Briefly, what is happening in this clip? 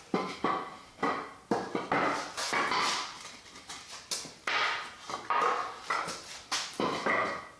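Cut lengths of 2x4 lumber knocking and clattering as they are set down on a concrete floor and against one another.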